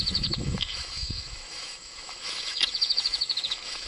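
Rapid, high-pitched chirping trills from a small animal, twice, each under a second long. A single sharp knock comes a little before three seconds in.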